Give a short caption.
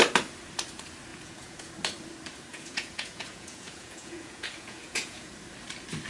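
Hands patting a liquid skincare essence between the palms and onto the face.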